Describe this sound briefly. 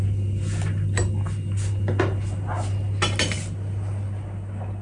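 Fork tapping and scraping on a plate while eating a slice of tart.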